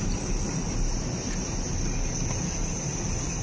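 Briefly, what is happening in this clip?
Freight train of autorack cars rolling slowly past, a steady low rumble of wheels on rail. Above it, a steady high insect trill runs throughout.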